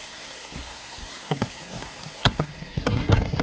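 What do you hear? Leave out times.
Food sizzling steadily in a pot on the stove.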